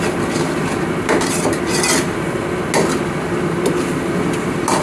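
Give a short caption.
Metal ladle knocking and scraping against a large kadai (wok) while stirring a thick chicken gravy: irregular sharp clanks.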